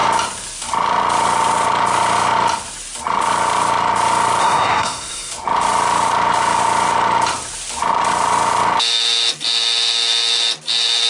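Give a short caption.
Electric buzz with air hiss from an airbrush setup, chopped into short stretches by frequent brief breaks.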